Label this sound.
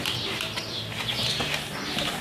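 screw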